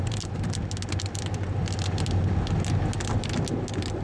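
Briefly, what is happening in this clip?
Rain falling on a car's roof and windscreen in a thunderstorm, with many sharp drop impacts over a steady low hum from the vehicle.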